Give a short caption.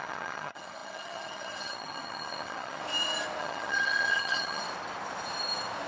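Flexity Outlook streetcar wheels squealing on the tight curves of a streetcar loop.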